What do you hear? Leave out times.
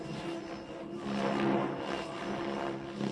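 Radio-controlled helicopter flying aerobatic maneuvers: a steady hum of the motor and rotor, with the rotor noise swelling and fading as it pitches and swoops.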